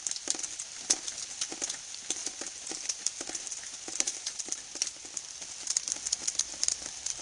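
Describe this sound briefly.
Heavy rain hitting a hard surface, a dense patter of sharp drop impacts.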